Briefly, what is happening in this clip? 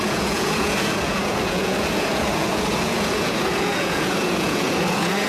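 Several chainsaws revving up and down over and over, their engine pitches rising and falling and overlapping without a break.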